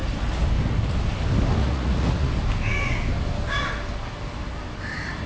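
Wind buffeting the microphone of a car-mounted GoPro, with the low rumble of the car rolling slowly along the road; the rumble eases off in the second half. A bird calls briefly a few times from about two and a half seconds in.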